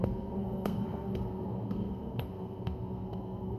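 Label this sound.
face slap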